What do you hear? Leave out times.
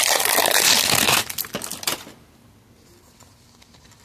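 Thin plastic wrapping being peeled and torn off a plastic toy egg.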